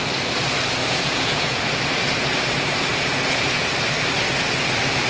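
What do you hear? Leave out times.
Heavy rain falling steadily on leaves and a house roof, with water streaming off the roof edge.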